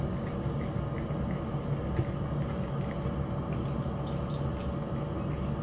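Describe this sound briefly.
A cat eating from a ceramic bowl: small wet chewing and licking clicks scattered throughout, over a steady low hum.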